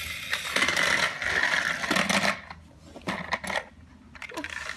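Toy car rattling and clattering as it rolls across a hardwood floor, dense for about two and a half seconds, then a few scattered clicks and knocks.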